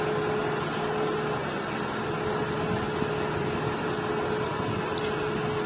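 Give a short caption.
Apollo AP 550 asphalt paver's diesel engine running steadily.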